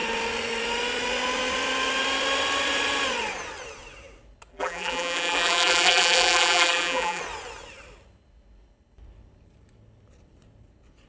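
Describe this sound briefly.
Electric hand mixer beating chocolate cake batter in a glass bowl: a steady motor whine with scattered clicks of the beaters.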